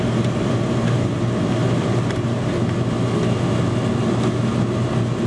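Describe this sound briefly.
A steady mechanical hum with a constant low drone, running evenly throughout, with a few faint clicks.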